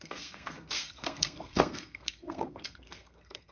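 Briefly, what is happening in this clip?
Food being bitten and chewed close to the microphone: irregular mouth clicks.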